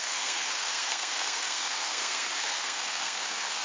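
Waterfall rushing steadily, a constant even hiss of falling water.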